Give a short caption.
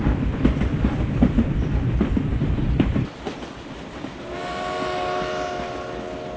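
Steam train wheels clattering rhythmically over the rail joints under a steady rumble, heard from inside a passenger car.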